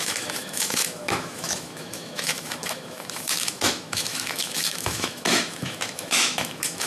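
Plastic trading-card holders and packaging being handled on a tabletop: scattered, irregular clicks, taps and crinkles.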